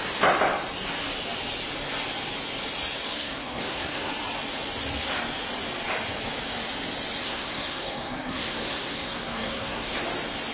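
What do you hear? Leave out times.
Electric 450-size RC helicopter (Trex 450 clone) spooling up for a stability test.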